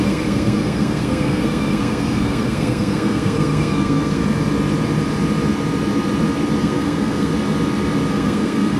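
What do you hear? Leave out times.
Protemp PT-70T-AFA 21 kW diesel forced-air heater starting: its fan and burner come on with a quick rise.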